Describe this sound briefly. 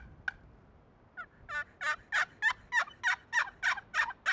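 Wooden turkey box call run hard in loud, raspy hen yelps.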